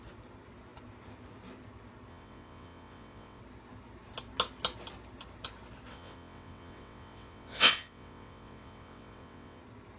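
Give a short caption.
Steak knife and fork clinking and scraping against a ceramic plate while cutting through a cooked hamburger patty.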